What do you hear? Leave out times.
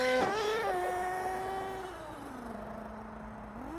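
Thunder Tiger ST1 radio-controlled truck's motor running, its pitch rising and falling as it is throttled, settling to a steady tone for long stretches.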